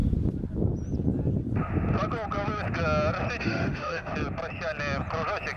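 A voice over a radio speaker, thin and narrow-band, comes in sharply about two seconds in and keeps talking: an air-band radio call. Under it a low, uneven rumble runs throughout.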